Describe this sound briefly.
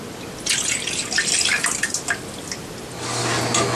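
Water poured from a plastic measuring cup into a non-stick frying pan.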